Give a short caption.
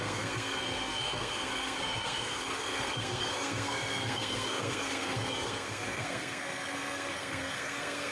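Electric hand mixer running steadily, its beaters whisking chocolate cake batter.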